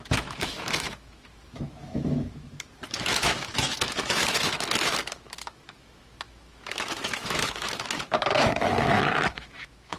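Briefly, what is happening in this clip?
Thin plastic carrier bag rustling and crinkling in several long bursts as takeout is unpacked.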